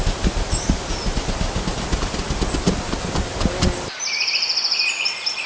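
Close, irregular crackling and rustling full of small clicks. About three and a half seconds in it cuts off abruptly, and birds are then heard chirping.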